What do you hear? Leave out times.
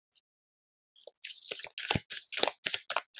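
A deck of tarot cards shuffled by hand.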